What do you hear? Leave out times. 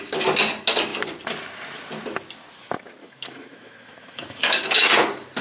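Handling noises on a workbench.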